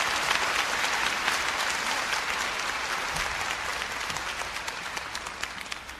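Concert audience applauding, the clapping slowly dying away near the end.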